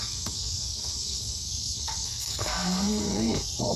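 A man's short strained groan about three seconds in, as he strains to twist an overtight oil filter off by hand, over steady cricket chirping.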